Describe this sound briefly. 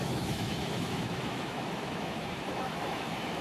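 Passenger express hauled by an Indian Railways electric locomotive running through a station at speed in heavy rain: steady rumble and wheel noise of the coaches rushing past.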